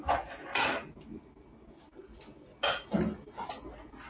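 Hard plastic and metal handling clatter as a phone is taken down from an overhead mount: a few sharp knocks and rattles, the loudest just under a second in and again near three seconds.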